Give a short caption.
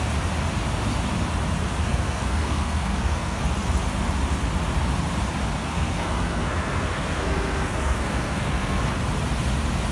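Dense, steady roadway traffic noise from trucks, buses and cars passing on a wet multi-lane toll road, with tyres hissing on the rain-wet surface.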